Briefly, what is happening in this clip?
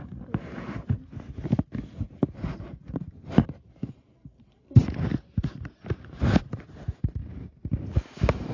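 Handling noise from an iPad held close: a run of sharp knocks, bumps and rubbing on the tablet's body and microphone as it is gripped and moved about.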